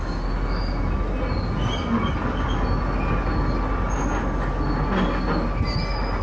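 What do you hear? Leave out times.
Steel wheels of a shipyard's rail cradle squealing and grinding on its rails as it is hauled along, over a continuous low rumble.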